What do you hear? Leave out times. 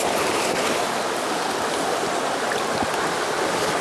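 Shallow mountain creek running steadily over gravel.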